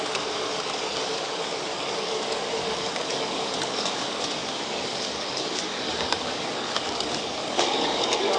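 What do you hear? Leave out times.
Model train running on the layout's track, a steady mechanical whirring clatter of wheels and motor heard from a camera riding on the train.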